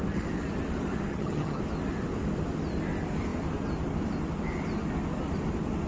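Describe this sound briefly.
Steady low outdoor rumble and hiss with a faint continuous hum, and a few faint bird chirps scattered through it.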